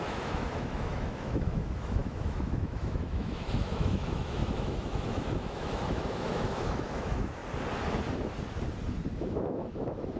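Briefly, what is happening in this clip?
Wind buffeting the microphone over the wash of surf breaking on the shore, rising and falling in gusts.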